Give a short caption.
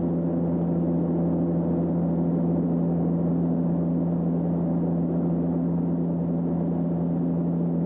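Steady cabin drone of a Beech King Air 200's twin Pratt & Whitney PT6A turboprop engines and propellers in cruise.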